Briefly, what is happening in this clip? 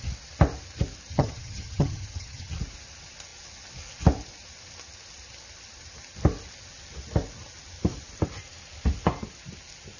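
Knife cutting cabbage on a wooden cutting board.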